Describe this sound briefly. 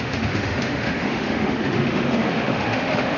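Model railway train running along the track: a steady whirring rumble of the motor and wheels, with light, irregular clicks as the wheels cross rail joints and points.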